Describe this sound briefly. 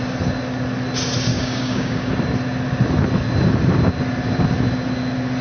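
Metra bilevel commuter train standing at the platform with a steady low engine hum.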